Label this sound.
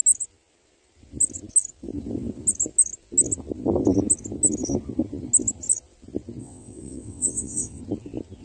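nestling bird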